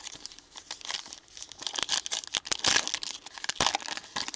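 A Donruss basketball trading card pack's wrapper being torn open and pulled apart by hand: an irregular run of crackles and rustles that grows louder about two seconds in.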